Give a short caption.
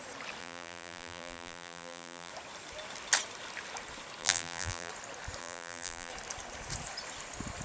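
Steady hiss of a flowing river.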